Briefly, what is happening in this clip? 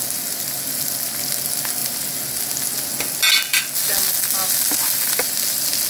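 Sliced onion, green pepper and green onion sizzling in hot oil in a non-stick frying pan, stirred with a wooden spoon.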